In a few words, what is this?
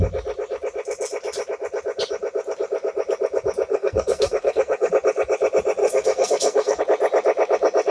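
toy train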